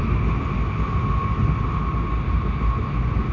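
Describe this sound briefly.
Interior running noise of an N700S Shinkansen train.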